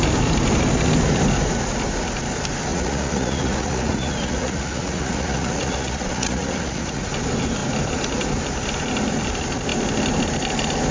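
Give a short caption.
A Chevy 350 small-block V8 in a 1954 Corvette running as the car is driven, heard from inside the car with road noise.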